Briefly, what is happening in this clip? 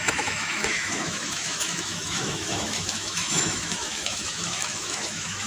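A steady hiss under the cooking.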